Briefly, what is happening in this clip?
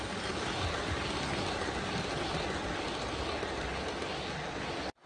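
OO gauge model steam locomotive and Pullman coaches running past on the track.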